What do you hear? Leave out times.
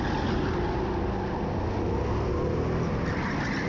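Racing go-kart engine running hard, its pitch rising and falling as the throttle comes on and off lap after lap, with tyres squealing at times through the corners.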